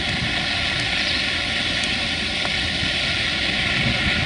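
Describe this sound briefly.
060-DA (LDE2100) class diesel locomotive's Sulzer engine running, faint under a steady hiss.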